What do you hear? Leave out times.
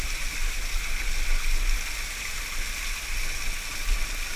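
Wind buffeting the camera's microphone: a low, gusty rumble that rises and falls, over a steady hiss.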